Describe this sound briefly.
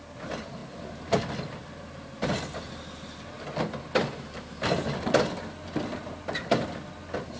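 Garbage truck's engine running under a series of loud clanks and bangs as the automated arm on its front carry can grabs and dumps wheeled trash carts.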